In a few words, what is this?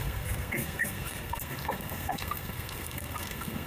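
puppy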